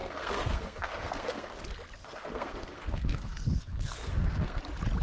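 Wind buffeting a body-worn camera's microphone: an uneven low rumble that gusts up and down, with a faint hiss over it.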